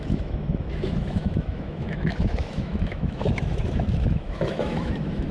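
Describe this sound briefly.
Wind buffeting the microphone, with scattered splashes from a hooked black sea bream thrashing at the water's surface.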